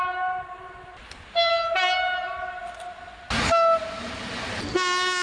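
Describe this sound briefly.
Train horns sounding in a rapid string of short blasts, a dozen or so, some shifting between two pitches, with the running noise and wheel clatter of passing trains in between.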